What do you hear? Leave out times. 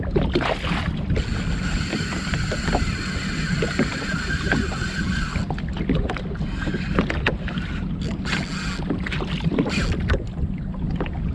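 Water slapping and knocking against the hull of a Sea-Doo GTX jet ski, with wind on the microphone.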